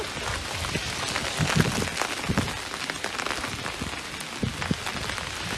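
Small hail falling hard: a dense, steady patter of ice pellets hitting wet asphalt and umbrellas.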